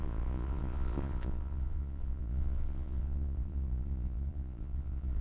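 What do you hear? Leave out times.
Maruti 800's 796 cc three-cylinder petrol engine running while the car drives, with steady low road rumble and tyre noise.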